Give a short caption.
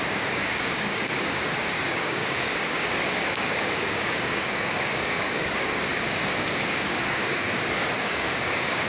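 Steady, even rushing noise with no pitch, with a few sharp clicks scattered through it.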